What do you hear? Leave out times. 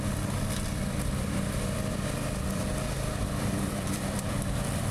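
John Deere Z235 zero-turn mower's 20-horsepower engine running steadily while mowing grass.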